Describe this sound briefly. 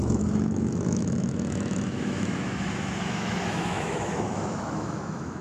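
Touring motorcycles riding past one after another, their engine notes rising and falling in pitch as each goes by.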